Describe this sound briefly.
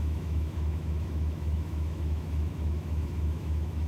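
Diesel engine on a standing passenger train idling: a steady low drone with a fast, even throb.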